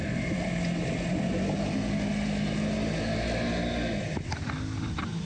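Polaris Sportsman 1000XP ATV's twin-cylinder engine running hard under load in mud, its pitch climbing slightly and then dropping back about four seconds in, followed by a few sharp knocks.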